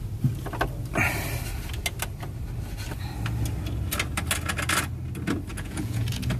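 Hands and a screwdriver working in a metal breaker panel (Square D QO load center): a string of sharp clicks and metallic taps, busiest about three and a half to four and a half seconds in, over a steady low hum.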